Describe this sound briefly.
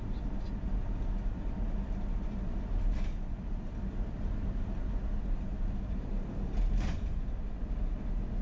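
Steady low road and engine rumble inside a car's cabin at expressway speed.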